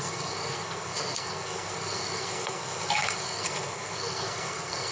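A cricket chirping steadily in the background, one short high chirp about every second. A few light clicks around the middle, from small scissors snipping fibres off a tied fly.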